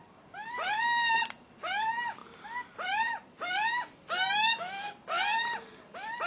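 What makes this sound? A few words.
magpie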